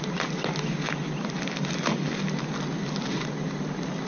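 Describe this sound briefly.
Plastic bubble wrap crinkling and crackling as it is cut open with a knife.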